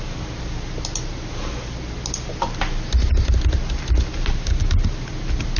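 Typing on a computer keyboard: a few scattered key clicks, then a quick run of keystrokes from about three seconds in, each with a low thud.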